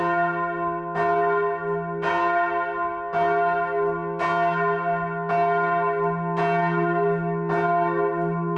essen, old catholic church, bells
and the next one.
those bells are not iron, which is rare to find in Germany.
Projekt - Klangpromenade Essen - topographic field recordings and social ambiences